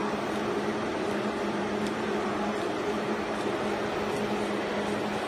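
Automatic hang-tag labelling machine running: its conveyor and label-head motors give a steady hum with a low drone under an even mechanical whir.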